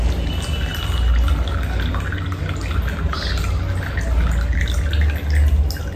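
Muddy water squeezed through a small inline water filter, trickling and dripping from its outlet into a disposable plastic cup, over a steady low hum.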